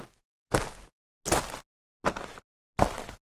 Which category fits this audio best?
Sound effects > Human sounds and actions